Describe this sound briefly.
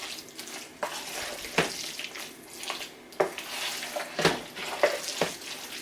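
Chicken salad being mixed in a plastic bowl.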